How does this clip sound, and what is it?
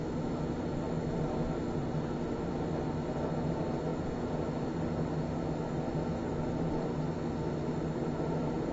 Fridge compressor quietly humming.
recorded with zoom h4n unprocessed
ambient, appliance, background, compressor, fridge, hum, kitchen, noise, refrigerator